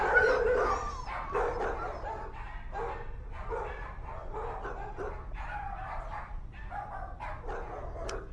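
Several dogs barking and yelping in kennels, overlapping barks coming a few to the second, loudest in the first second or so.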